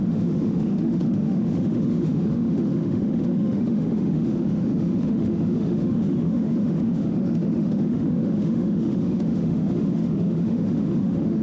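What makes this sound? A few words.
jet engine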